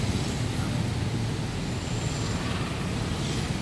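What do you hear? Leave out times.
Street traffic heard while riding a motor scooter: steady engine rumble and road noise from the scooters and the fire truck in the lane ahead.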